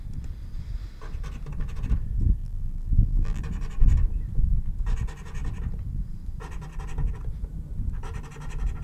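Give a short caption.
Coin scratching the latex coating off a paper scratch-off lottery ticket, in repeated short bursts of scraping, spot after spot, over a low rumble.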